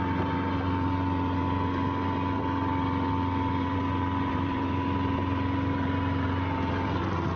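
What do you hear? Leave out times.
Fishing trawler's engine running steadily: a constant low drone with a steady hum above it, unchanging in pitch.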